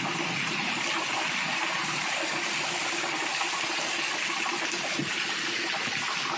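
Torrential rain pouring down in heavy streams and splashing on a paved driveway, a steady rushing hiss.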